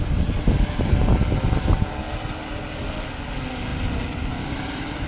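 DJI Matrice quadcopter's propellers spinning with a steady hum under gusts of wind on the microphone. The wind is strongest for the first two seconds, then the drone's hum stands out and edges slightly higher near the end.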